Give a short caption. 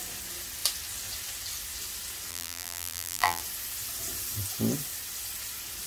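Trout fillet frying in oil in a skillet: a steady sizzle with a few sharp pops scattered through it.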